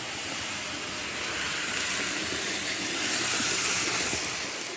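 N scale Kato GS-4 Daylight model steam locomotive running along the track: a hissing whir from its small motor and wheels on the rails. It grows louder as it passes close by, then fades as it moves away near the end.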